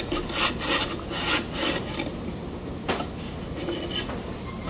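Hands handling the plastic pump body and impeller housing, faint rubbing and scraping: several quick strokes in the first two seconds, then one more about three seconds in.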